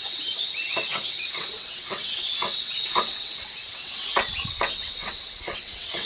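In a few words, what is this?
cleaver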